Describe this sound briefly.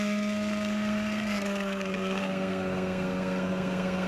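Onboard sound of a 1982 Van Diemen Formula Ford's 1600 cc Ford Kent four-cylinder racing at high revs. Its note dips and climbs through the corners, with a few quick pitch steps at gear changes.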